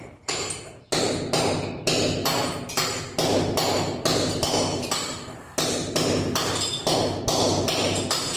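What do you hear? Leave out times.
Ceramic floor tiles being struck and chipped off a concrete subfloor.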